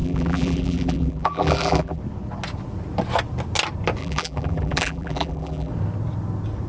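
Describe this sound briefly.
Cooking clatter: a knife cutting asparagus on a wooden cutting board, and a metal frying pan and glass lid being handled and set down. It comes as a string of separate knocks, clicks and clinks.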